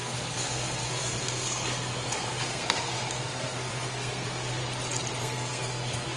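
Chicken pieces simmering in brown sauce in a frying pan, with a few light clicks of a spatula against the pan and plate, over a steady low hum.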